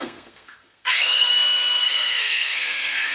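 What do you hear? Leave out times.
Angle grinder with a cutting disc cutting through a steel frame tube.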